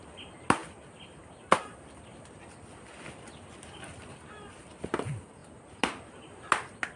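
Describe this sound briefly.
Machete blade chopping into a felled fishtail palm trunk.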